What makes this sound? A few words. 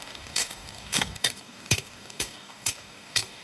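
knife chopping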